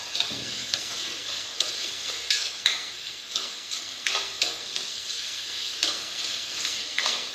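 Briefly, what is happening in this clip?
Chopped onions sizzling steadily in hot oil in a kadhai, frying toward a pinkish colour.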